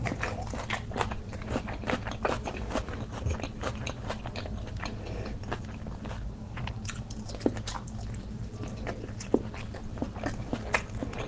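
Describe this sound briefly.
Close-miked chewing of fried chicken and raw onion: irregular crunches and wet mouth clicks over a low steady hum.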